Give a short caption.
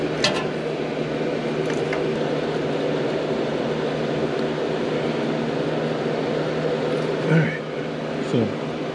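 Steady drone of an electric shop fan, with a few brief metallic clicks and taps from a wrench working the rear differential's pinion-shaft lock bolt.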